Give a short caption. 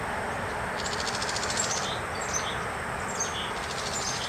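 Steady rushing outdoor background noise.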